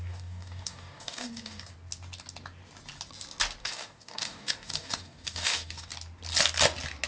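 Foil Pokémon card booster pack wrapper being torn open and crinkled by hand: a run of irregular crackles and rips, loudest near the end as the pack is pulled apart, over a faint steady low hum.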